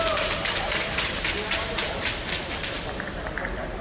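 Quick footsteps on a hard floor, about four a second, fading out about two and a half seconds in, with faint voices behind them.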